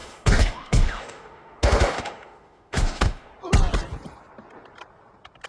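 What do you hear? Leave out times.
Gunfire in a battle.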